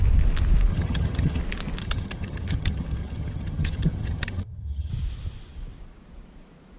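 Small freshly lit fire of birch bark and dry sticks crackling with sharp pops over a low rumble. About four and a half seconds in, the crackling stops abruptly and it goes nearly silent.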